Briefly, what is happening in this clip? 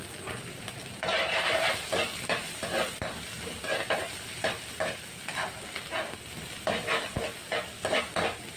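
Julienned ginger and chopped red onion sizzling in hot olive oil in a wok, with a long metal spatula scraping and stirring across the pan in several spells of quick strokes.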